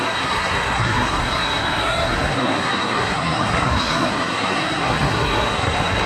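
Business jet's turbofan engines running at taxi power as it rolls past: a steady high whine over a low rumble.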